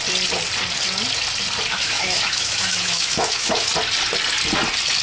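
Tap water running steadily and splashing as peeled vegetable stalks are rinsed by hand in a stainless steel sink. A few knocks of the stalks against the sink come about three and a half seconds in and again near five seconds.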